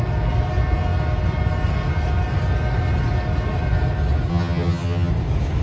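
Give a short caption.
Freight cars rolling across a railroad bridge, a steady low rumble.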